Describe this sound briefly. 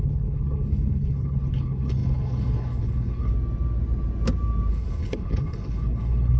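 Steady low engine and road hum heard from inside a car driving slowly.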